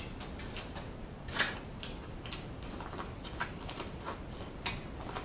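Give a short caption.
Close-miked eating of corn on the cob: kernels bitten off and chewed, heard as irregular sharp clicks and mouth smacks.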